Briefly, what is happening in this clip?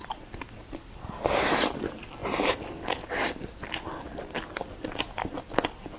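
A person biting and chewing a flaky, layered pastry bread, with irregular crunches and crackles from the crisp crust and chewing sounds between bites.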